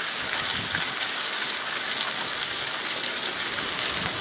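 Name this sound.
frying meat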